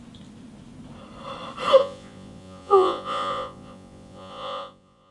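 A woman gasping and whimpering in shock behind her hand. A sharp gasp comes about two seconds in, then a short cry falling in pitch at three seconds, then a shaky breath.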